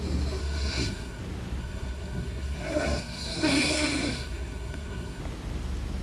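A person's slow, noisy breathing, one breath about every four seconds, the loudest about three and a half seconds in.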